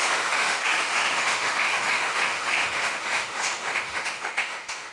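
Audience applauding, the clapping gradually thinning and growing quieter, then fading out near the end.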